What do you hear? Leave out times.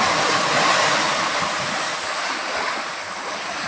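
Water splashing and churning in surges as wild elephants fight and swim in a muddy stream.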